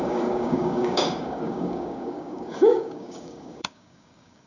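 Electric toothbrush buzzing with a steady hum that fades over the first few seconds. A short loud sound comes near three seconds in, and a sharp click just before it goes quiet.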